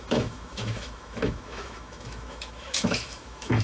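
About four separate knocks and bumps, spread over four seconds, from someone moving about inside a motorhome to fetch a tape measure, such as cupboard doors, drawers or footsteps.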